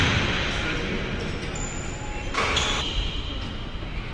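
A basketball bouncing on a hardwood gym floor, once clearly about two and a half seconds in, echoing in the large hall over faint room noise.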